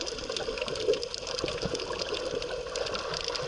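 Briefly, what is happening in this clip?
Sea water heard through a camera held underwater: a steady muffled wash with dense fine crackling.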